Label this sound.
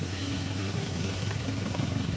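waterfall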